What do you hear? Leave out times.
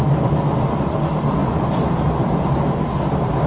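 Kawasaki C151 metro train with permanent-magnet synchronous motor propulsion running between stations, heard from inside the carriage: steady running rumble with a held tone from the drive.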